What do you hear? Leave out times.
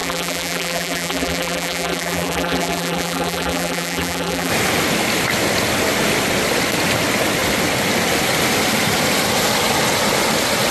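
Piraputanga frying in hot oil: a steady sizzle with a few faint pops.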